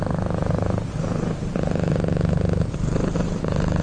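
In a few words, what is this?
cat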